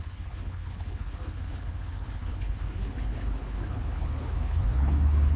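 Shallow stream trickling over stones, with a low rumble underneath that swells about four and a half seconds in.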